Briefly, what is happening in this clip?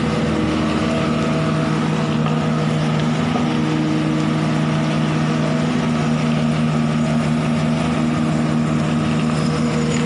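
Diesel engine of a self-loading concrete mixer running steadily, a constant low drone.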